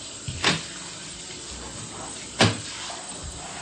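Hand-held shower head spraying water onto a bathtub to rinse it. There is a steady hiss of spray, with two sharp knocks, the second one louder.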